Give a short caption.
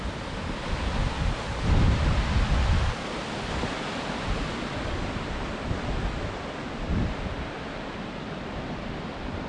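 Steady rushing wind.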